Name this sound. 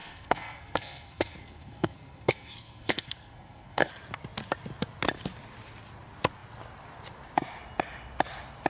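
knife chopping wood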